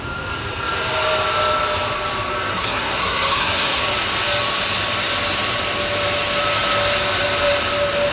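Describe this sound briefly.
Airbus A321neo turbofan engines on the landing rollout and while taxiing.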